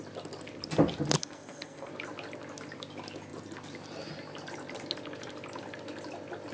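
Aquarium water trickling and dripping, with many small drips over a faint steady hum. A few louder knocks come about a second in.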